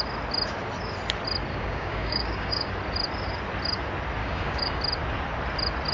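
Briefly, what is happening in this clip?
Insects chirping in short, evenly repeated high pulses over a steady low rumble.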